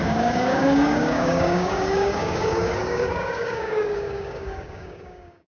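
Electric whine of the kart's sensored brushless motor under VESC control, rising steadily in pitch as the half-size car accelerates away. The whine levels off and dips slightly, fades, then cuts off abruptly near the end.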